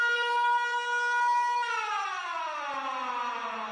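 Emergency vehicle siren sounding one long steady note, then winding slowly down in pitch from about two seconds in.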